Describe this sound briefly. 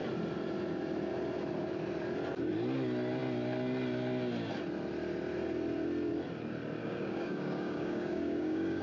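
Aveta Ranger Cub Cross 115's 115cc single-cylinder engine under way.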